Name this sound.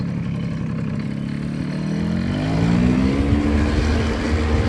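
scooter engine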